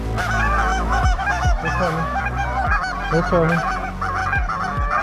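Flock of Canada geese honking, many overlapping calls at once, as they come in to land.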